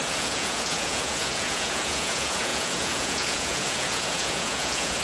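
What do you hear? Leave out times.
Steady rain falling on roofs and ground, with a stream of runoff pouring off a roof edge.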